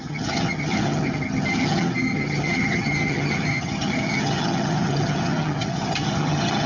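Toyota 4Runner's engine working in deep mud, its revs rising and falling several times as the driver backs up, with a thin high whine over it for the first few seconds.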